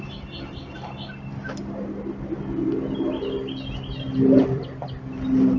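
Small birds chirping in quick high trills, twice, over a steady low hum. Near the end come two louder, short low sounds about a second apart.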